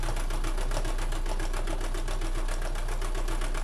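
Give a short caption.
Domestic sewing machine running steadily at a medium speed, free-motion stitching through canvas with the feed dogs lowered.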